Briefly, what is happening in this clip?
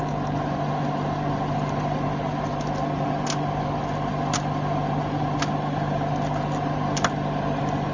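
Kitchen exhaust fan running with a steady hum.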